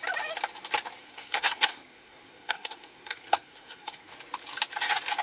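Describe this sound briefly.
Hands working at the fasteners on a cardboard model-horse box.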